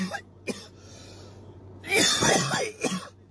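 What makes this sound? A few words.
cough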